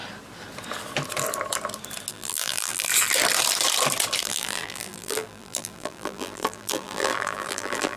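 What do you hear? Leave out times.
Hands working at a small slime tub's packaging.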